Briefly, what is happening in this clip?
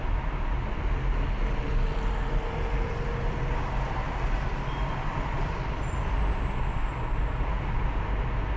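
Steady road noise of a car driving along, mostly a low rumble that holds even throughout.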